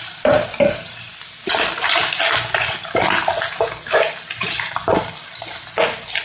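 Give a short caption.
Wooden spatula scraping and knocking against a frying pan in quick, irregular strokes as cooked rice is stirred and broken up into tuna flakes.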